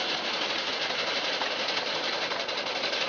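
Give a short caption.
Scale-model Case steam traction engine running, its steam exhaust giving a fast, even chuffing clatter with a steady hiss.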